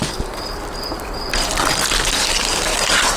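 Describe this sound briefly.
Whole roasted lamb being torn apart by hand on wooden boards: meat and ribs pulled and ripped loose.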